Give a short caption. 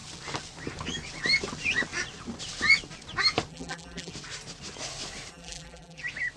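Ducklings and young ducks peeping in a dense chorus of short, high chirps.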